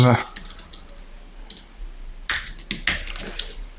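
Computer keyboard keys being typed: a handful of sharp key clicks, most of them in the second half, as an object name is typed in.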